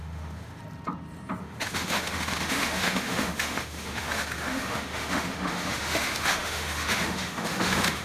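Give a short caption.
Hitachi excavator's diesel engine running steadily while its bucket crushes a wooden house roof.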